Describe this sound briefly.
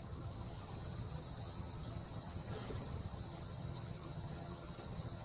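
A steady, high-pitched chorus of insects.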